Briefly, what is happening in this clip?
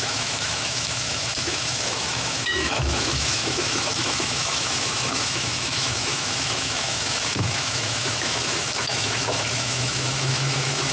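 Jamaican festival dumplings deep-frying in a pot of hot oil: a steady sizzling hiss with a few sharp cracks scattered through it.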